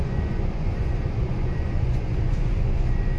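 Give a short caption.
Scania L94UB city bus running, heard from inside the passenger cabin.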